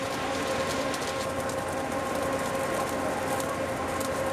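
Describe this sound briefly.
Holland mobile flash butt rail welding machine at work.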